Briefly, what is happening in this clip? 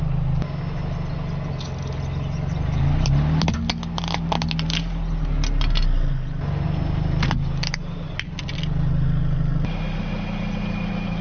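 Car engine running low as the car creeps forward, its tyre rolling over and crushing small objects: repeated cracks and crunches over a steady engine hum that shifts a little in pitch.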